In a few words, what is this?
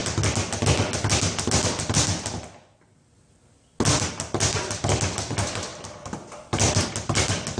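speed bag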